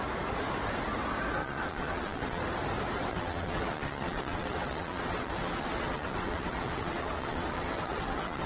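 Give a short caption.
Standing-wave surf simulator running: a steady rush of pumped water sheeting up the padded wave slope.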